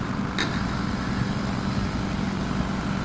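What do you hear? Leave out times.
Steady low hum over a faint hiss.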